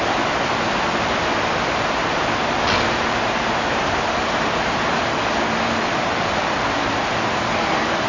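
Steady rushing background noise with a faint low hum underneath, unchanging throughout; a single short tick about two and a half seconds in.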